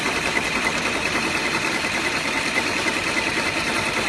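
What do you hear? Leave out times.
Multi-needle embroidery machine starting up.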